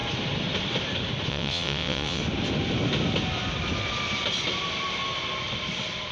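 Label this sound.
train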